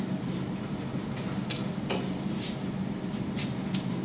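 Steady low hum of room noise, with a few faint clicks partway through.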